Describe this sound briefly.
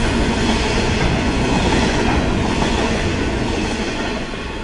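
Freight train passing close by on the rails, its wagon wheels knocking over the rail joints in a steady repeating rhythm.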